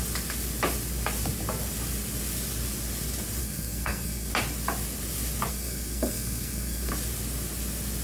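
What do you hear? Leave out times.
Chopped yellow onion sautéing in olive oil in a skillet, sizzling steadily while being stirred with a spoon that knocks and scrapes against the pan now and then.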